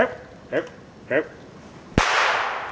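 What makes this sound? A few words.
shotgun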